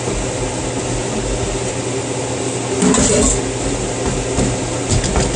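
Hands pressing and working soft biscuit dough on a wooden cutting board, over a steady low kitchen hum. One short, louder burst of handling noise comes a little past the middle.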